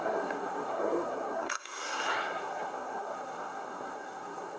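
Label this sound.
air rifle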